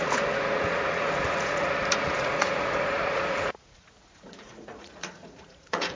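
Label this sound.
fishing net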